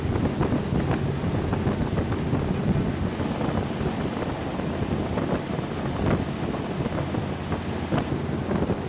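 Combat Boat 90 running at high speed on its twin waterjets: a steady low engine drone under the rush of water and spray, with heavy wind buffeting on the microphone.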